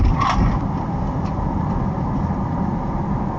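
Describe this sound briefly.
Car driving at speed, heard from inside the cabin: steady engine and tyre noise.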